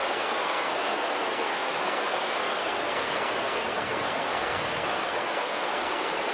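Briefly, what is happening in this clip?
River rapids rushing: a steady, even hiss of fast-flowing water.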